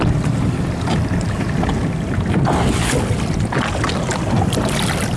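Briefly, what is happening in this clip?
Wind buffeting the microphone on open sea, with water washing against a small boat's hull.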